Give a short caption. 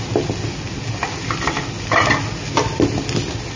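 Drumstick pieces dropped into a simmering tamarind gravy in an aluminium kadai: a handful of sharp splashes and clinks against the pan.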